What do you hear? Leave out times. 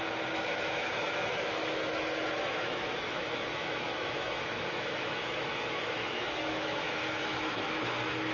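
Handheld hair dryer running steadily, blowing on long hair wound around a round brush: a continuous rush of air with a faint steady motor tone.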